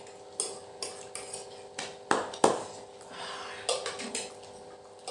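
Metal forks and spoons clinking and scraping against ceramic plates while two people eat noodles. About ten irregular sharp clinks, the loudest about two and a half seconds in, over a faint steady hum.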